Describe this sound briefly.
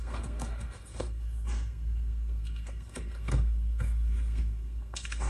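Irregular light clicks and taps of hands handling a cricket container, over a low steady hum.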